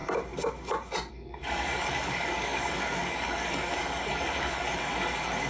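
Knife chopping rapidly on a cutting board, about five strokes a second, stopping a little under a second in. After a brief pause a steady hiss takes over.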